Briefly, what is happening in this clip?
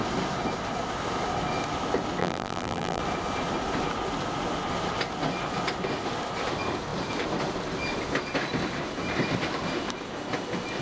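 An R32 New York City subway car running at speed, heard from inside the car: a steady, loud rumble and rattle of steel wheels on the rails, with clicks over rail joints throughout.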